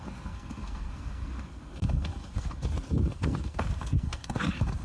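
Horse's hooves thudding on arena sand at the canter, getting louder from about two seconds in, with the heaviest strikes around the take-off and landing of a jump near the end.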